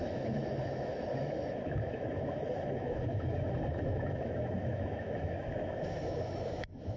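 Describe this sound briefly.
Underwater scuba sound picked up by a GoPro Hero 7 Black: a steady muffled rumble of divers' exhaust bubbles.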